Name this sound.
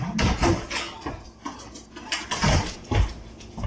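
kitchen clatter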